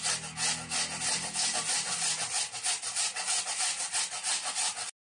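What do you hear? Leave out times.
Red carrots being grated on a hand-held metal grater.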